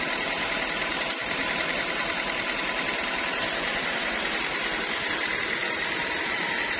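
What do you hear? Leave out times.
Band sawmill running and cutting lengthwise through a dry teak slab, a steady noisy whine with a high tone.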